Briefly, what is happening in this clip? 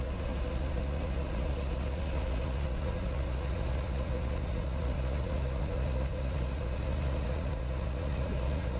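Robinson R22 helicopter on the ground after startup, its four-cylinder piston engine running and rotors turning at a steady speed. A constant, even drone with no change in pitch or level.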